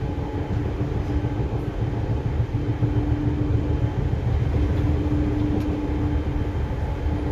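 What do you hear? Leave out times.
Seibu 2000 series electric train running, heard inside the car: a low rumble of the running gear under a steady motor and gear whine.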